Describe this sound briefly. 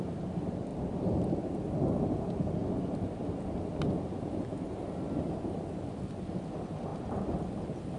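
Thunder rolling on and on in long low swells, with steady rain falling and a few sharp raindrop ticks.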